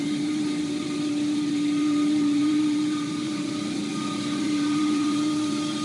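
Industrial machinery running steadily: a loud, even hum with one strong low-mid tone and a hiss over it, swelling slightly and easing a couple of times.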